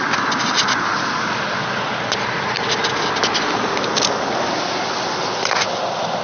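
Steady hiss of traffic on a highway bridge, with a few sharp clicks; the loudest is a quick double click about five and a half seconds in.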